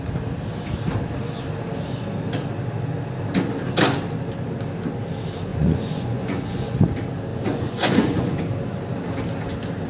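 Excavator's diesel engine running steadily under load as its bucket pushes against a big tree, with a few knocks and two loud, sharp bursts of noise about three and a half and seven and a half seconds in.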